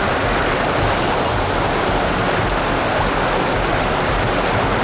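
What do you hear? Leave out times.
Mountain stream water rushing over rocks, a steady even noise.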